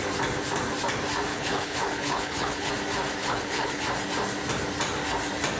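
Power hammer running and striking a red-hot steel nipper blank in rapid, regular blows, several a second, over the steady hum of the hammer's motor.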